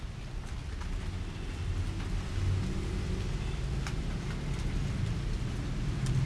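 A steady low rumble, growing louder near the end, with a few faint clicks over it.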